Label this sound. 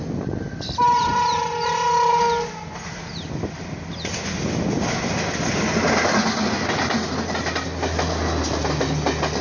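train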